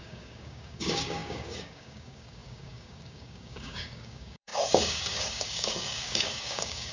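Crabs sizzling and bubbling in a metal wok over a wood fire. About halfway in, a metal ladle starts scraping and stirring them against the pan in a run of short strokes, with the loudest scrapes near the end.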